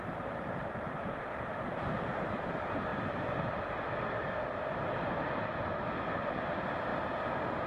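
Train crossing a high railway bridge, heard from afar as a steady rumble of running gear that does not change much.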